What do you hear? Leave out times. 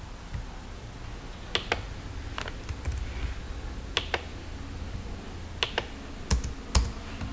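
Computer keyboard keys pressed in a slow, scattered way.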